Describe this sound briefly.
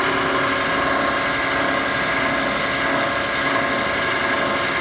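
Two-in-one plastic film shredder-granulator running steadily: a continuous machine drone with a high, steady whine in it.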